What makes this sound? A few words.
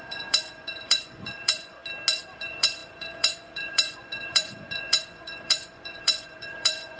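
level crossing bell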